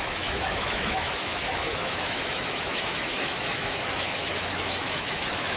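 Heavy typhoon rain pouring down steadily onto surfaces: a loud, even hiss that doesn't let up.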